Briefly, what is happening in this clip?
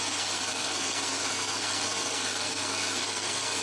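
Electrolux top-loading washing machine running in the wash phase of a short Time Saver programme, before the spin: a steady hum with an even hiss and no changes.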